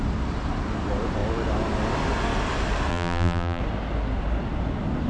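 Road traffic: cars driving through a city intersection over a steady low rumble, with one vehicle passing close and rising then fading about one and a half to three and a half seconds in.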